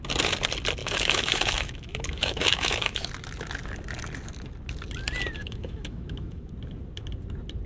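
Thin plastic food wrapper crinkling loudly for about three seconds as it is torn open and peeled off, then faint scattered rustles and small ticks while eating.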